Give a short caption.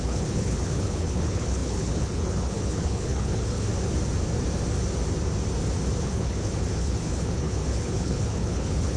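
Steady, loud rushing air noise of a paint spray booth's ventilation fans running.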